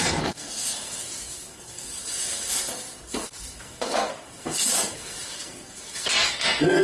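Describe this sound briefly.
Household handling sounds: scattered knocks, clicks and scrapes of things being moved and set down.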